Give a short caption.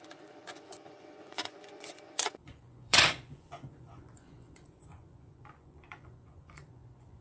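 Plastic parts of a Bambu Lab A1 Mini's extruder being handled and pressed into place: scattered sharp clicks and taps.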